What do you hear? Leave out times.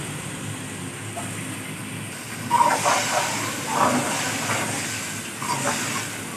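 A steady hiss.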